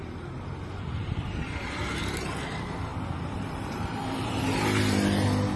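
Road traffic running steadily, with a vehicle passing close by and loudest about five seconds in, its engine note swelling and then fading.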